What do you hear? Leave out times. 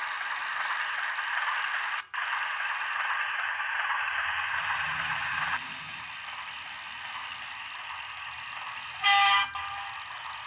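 DCC sound from a Bachmann OO gauge class 03 diesel shunter model running slowly.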